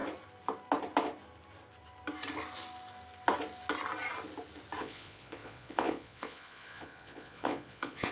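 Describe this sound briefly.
Metal ladle scraping and clinking against a stainless-steel kadai as thick rava upma is stirred and cooks down, with irregular strokes and sharp clicks and a light sizzle from the pan.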